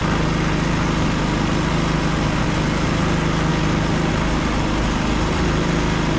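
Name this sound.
generator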